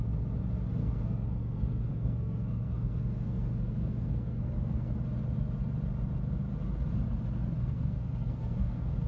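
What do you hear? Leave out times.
Car engine and exhaust drone with road noise, heard from inside a car cruising on a highway.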